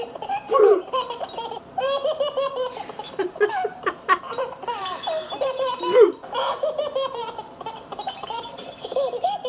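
High-pitched laughter in repeated bursts, giggles and belly laughs, from a woman playing with a toy ball.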